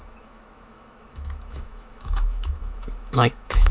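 Computer keyboard keys being typed: a run of short clicks with dull knocks, starting about one and a half seconds in.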